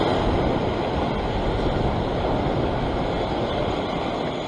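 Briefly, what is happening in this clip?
Sea waves surging and washing over a rock ledge, with wind buffeting the microphone.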